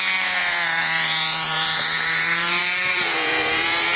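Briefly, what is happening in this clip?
Ringmaster control-line model airplane's small engine running at full speed, its pitch rising and falling in slow waves as the plane circles and loops.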